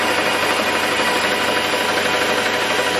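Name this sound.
lathe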